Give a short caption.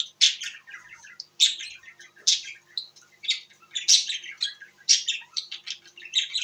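Caged budgerigars chirping and chattering: a steady stream of short, high chirps with hardly a pause.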